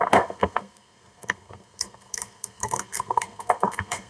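Small plastic LEGO pieces clicking and tapping as corner pieces are pressed onto the studs of a LEGO frame around a touchscreen: irregular sharp clicks, few at first and quicker from about halfway through.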